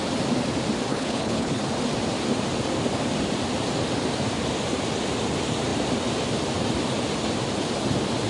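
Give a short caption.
Muddy floodwater rushing fast down a gravel and stone channel in a flash flood: a loud, steady rushing noise.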